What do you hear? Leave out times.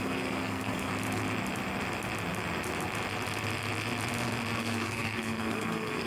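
Stepper motors of a GRBL-driven 3-axis CNC test rig (two square hybrid steppers and a round can-type stepper) humming as they step. Each hum holds a steady pitch.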